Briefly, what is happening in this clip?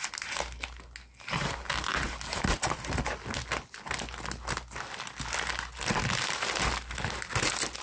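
Plastic mailer bag crinkling and rustling in irregular bursts as it is handled and cut open with scissors.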